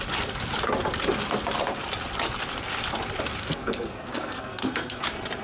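A freshly caught tuna thrashing against the boat's fish hold in its death throes, giving a rapid, irregular run of taps and rattles.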